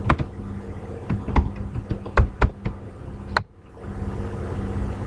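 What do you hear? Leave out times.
Computer keyboard typing: an uneven run of sharp keystrokes.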